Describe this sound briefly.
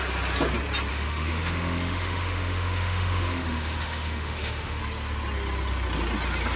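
JCB backhoe loader's diesel engine running steadily under load as its front bucket pushes into and lifts a pile of construction debris.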